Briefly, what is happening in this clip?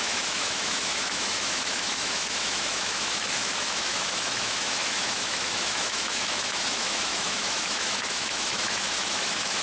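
Steady rain, a dense even patter, with a few scattered sharp pops from a crackling wood fire.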